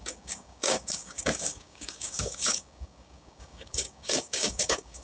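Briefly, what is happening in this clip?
A small knife cutting and scraping along the packing tape on a cardboard box, with faint, irregular short scrapes and clicks against the cardboard.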